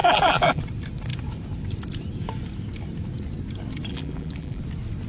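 A loud, high-pitched exclamation from a man's voice for about the first half-second. After that comes faint chewing of cooked squid, with a few small mouth clicks over low background noise.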